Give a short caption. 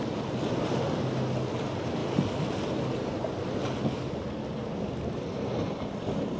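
Outboard boats running fast through rough chop, with rushing water and spray and wind buffeting the microphone. A single outboard drones on a small skiff.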